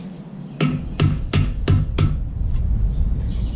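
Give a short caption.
Hammer striking the rusty metal trolley frame with sharp, ringing metallic blows.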